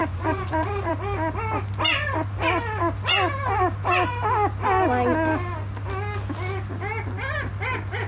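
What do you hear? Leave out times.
A 12-day-old field-type Labrador retriever puppy whimpering and crying after being turned upside down on its back.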